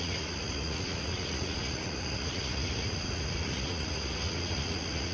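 Insects chirring in a steady night chorus over a constant low hum.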